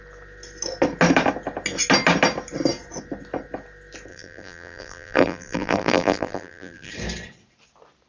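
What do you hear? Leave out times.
A metal fork clinking and scraping against a frying pan in several short clusters of sharp clicks as food is picked up.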